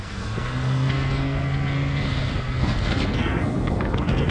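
Outboard motor of a boat running at speed, a steady engine hum that is clear from about half a second in and fades under the noise about three seconds in. Heavy wind buffeting on the microphone runs throughout.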